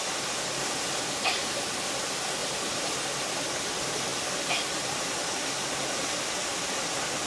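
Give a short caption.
Small waterfall pouring over mossy boulders into a mountain stream pool.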